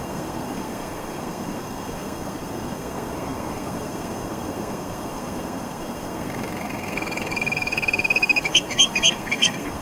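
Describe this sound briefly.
Eurasian oystercatchers piping.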